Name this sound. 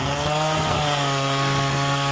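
chainsaw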